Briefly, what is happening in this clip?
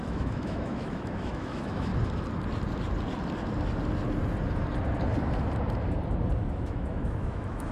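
Steady low rumble of highway traffic.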